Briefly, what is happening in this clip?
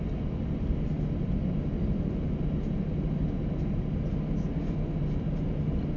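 Airbus A321-211's CFM56 turbofan engines running steadily at low power on the ground, a low, even drone heard from inside the passenger cabin.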